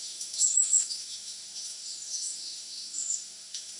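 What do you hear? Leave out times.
High, thin calls of small songbirds in a tree: scattered short notes.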